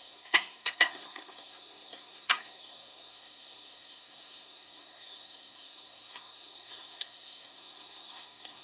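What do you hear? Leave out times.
Steel U-joint bearing caps and parts clinking as they are handled on a steel bench vise and driveshaft yoke.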